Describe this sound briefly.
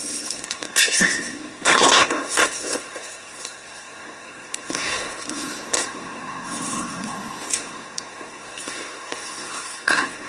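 A marker pen being handled and uncapped.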